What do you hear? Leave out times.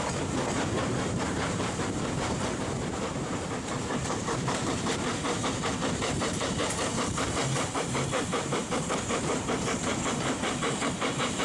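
BR Standard Class 4MT 4-6-0 steam locomotive working a train up a grade, its exhaust and the carriage wheels clattering over the rail joints, heard from a carriage window behind the engine. At one point the locomotive slips on the grade.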